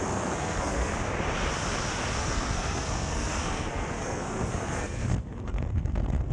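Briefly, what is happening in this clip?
Rush of freefall wind buffeting the microphone, a loud, steady hiss of air during a skydive.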